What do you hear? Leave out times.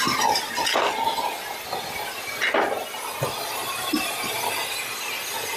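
Vacuum cleaner running with a whistling squeal at the suction, while batteries clink and rattle irregularly as they are sucked up through the metal wand and hose.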